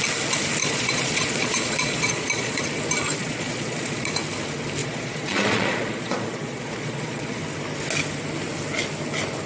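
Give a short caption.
Steel spatula clinking and scraping against an iron kadhai while a spiced curd gravy is stirred into hot oil on a low flame, with a faint sizzle underneath.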